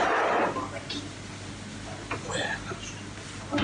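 A short breathy, whispered sound in the first second, then near-quiet with a few faint light taps of a wire whisk in a frying pan and a sharper click near the end.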